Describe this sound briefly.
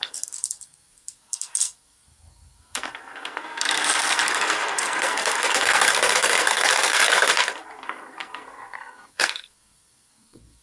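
Batches of glass marbles rolling down a wavy marble-run track and pouring into the plastic bed of a toy dump truck.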